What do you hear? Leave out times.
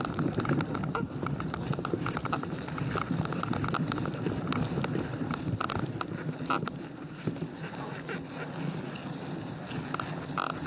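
Dry fallen leaves crunching and rustling under quick movement along a leaf-covered trail, with dense irregular ticks and jolts from the camera mount and wind on the microphone.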